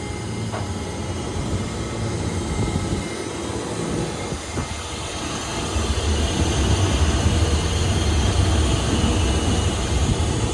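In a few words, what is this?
mixer grinder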